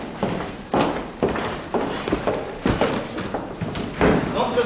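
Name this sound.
people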